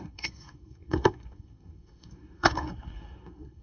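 A few light, separate clicks and taps of small plastic miniature pieces being handled, the loudest a sharp click a little over halfway through.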